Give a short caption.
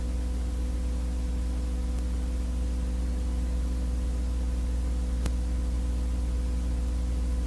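Steady electrical buzz: mains hum with a strong low drone and higher overtones over constant hiss, the noise of a silent 8mm home-movie transfer rather than any sound of the scene.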